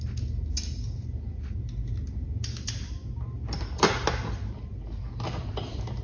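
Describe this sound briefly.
Scattered small clicks and taps of a screwdriver, bolt and washer being handled while a headlight bracket is bolted onto the dirt bike's front plate.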